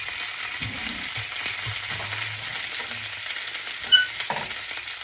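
Italian pork sausages sizzling steadily as they fry in a stainless steel skillet in a little leftover frying oil. One short metallic clink rings out about four seconds in.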